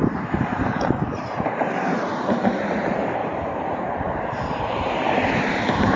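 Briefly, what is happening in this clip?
Outdoor street noise.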